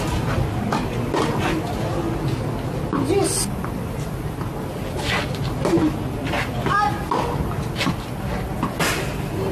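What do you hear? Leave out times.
Tennis balls struck by rackets and bouncing on a clay court during serves and rallies.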